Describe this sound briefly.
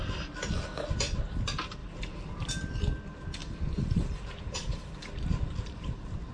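Eating sounds at a meal: metal spoons clink and scrape against plates and a metal tray in frequent short clicks, with chewing and mouth noises, over a constant low rumbling background.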